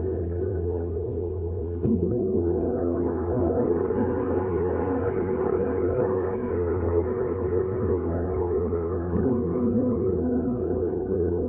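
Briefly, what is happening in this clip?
A 70 cm Tibetan gong played with a soft mallet, ringing on in a long sustained wash of many overtones.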